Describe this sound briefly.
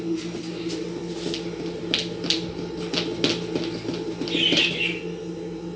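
Spoon stirring thick cake batter in a plastic mixing bowl.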